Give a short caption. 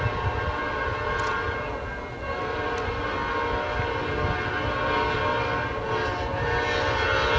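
Norfolk Southern diesel locomotive's multi-chime air horn sounding two long blasts.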